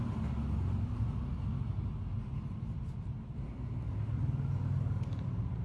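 Steady low rumble of a motor vehicle's engine running close by, wavering a little in strength, with a few faint clicks from a knife working at a durian's spiky husk.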